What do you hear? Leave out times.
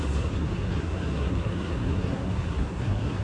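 Steady low wind rumble on the microphone out on open water, with no distinct events.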